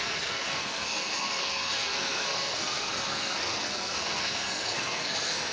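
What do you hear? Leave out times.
Electric angle grinder running steadily.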